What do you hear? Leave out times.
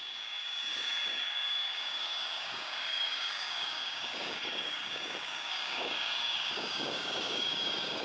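Boeing 737-200 jet engines running loud and close as the airliner taxis: a steady jet roar with a piercing high whine.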